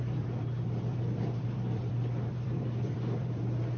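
A steady low electrical hum at one constant pitch over faint background hiss, unchanging throughout.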